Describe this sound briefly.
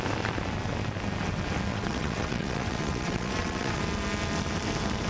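DJI Phantom 2 quadcopter's electric motors and propellers humming steadily, heard from its onboard GoPro, with wind noise on the microphone. The motor pitch wavers a little as the drone climbs and holds position.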